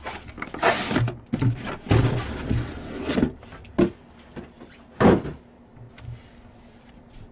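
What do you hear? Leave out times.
Sealed cardboard shipping case being slit along its taped seam and opened, with scraping, tearing and handling noise as the boxes are pulled out.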